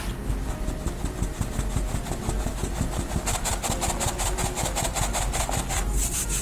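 Wire-mesh kitchen sieve being tapped rapidly by hand, a fast even rattle of about eight to ten taps a second as cocoa powder and flour sift through; it stops near the end.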